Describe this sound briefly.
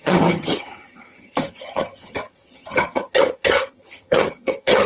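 Spatula scraping and knocking against a nonstick wok while leafy greens and fish are tossed in a stir-fry.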